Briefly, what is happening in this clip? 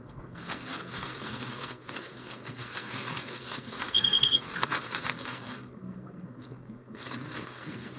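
Rustling and crinkling of packaging with light clicks and knocks while a white powder is measured into a glass measuring cup.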